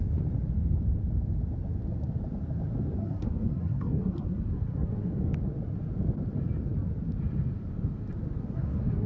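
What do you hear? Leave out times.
Strong wind buffeting the microphone in open country: a steady low rumble throughout.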